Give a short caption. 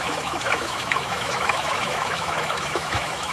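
Small shallow creek trickling and babbling over a low riffle of stones, a steady flow with small splashes scattered through it.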